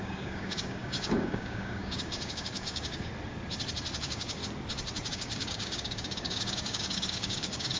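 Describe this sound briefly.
Dry, rapidly pulsing animal chirring throughout.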